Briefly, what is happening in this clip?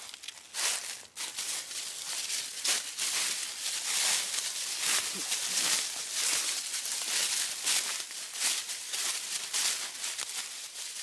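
Dry fallen leaves crunching and crackling underfoot as a person and dogs walk through thick leaf litter, in a steady irregular run of crisp steps.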